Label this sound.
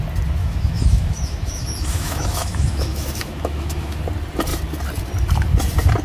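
pot lid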